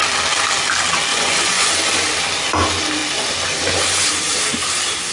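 Water poured into a hot wok of fried spice paste, sizzling, while a wooden spatula stirs it into a thin gravy. There is one sharp clink about three seconds in.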